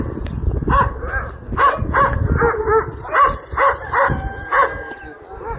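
Dogs barking in a steady run of short barks, about two a second, at a stranger passing by: warning barks meant to alert the owner.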